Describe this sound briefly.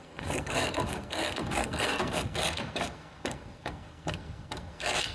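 A Stanley Yankee spiral ratchet screwdriver pushed into cedar hull planking.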